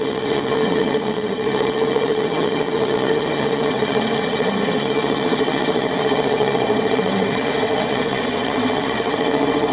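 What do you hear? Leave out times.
Milling machine running steadily.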